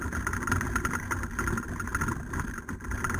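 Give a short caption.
Wheeled dog-sled training rig (kart) rattling and rumbling over rough, leaf-covered dirt as a dog team pulls it at speed, a steady clatter with many small knocks.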